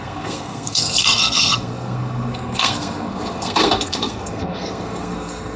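Metal spoon clattering and clinking against a karahi while handling naan reheating in it: a short run of clatter about a second in, then two sharp clinks in the middle.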